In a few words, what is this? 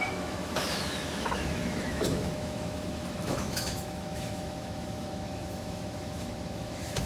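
train doors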